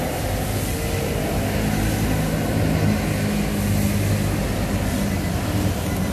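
A vehicle engine running steadily at idle, a low rumble that grows a little louder after about a second.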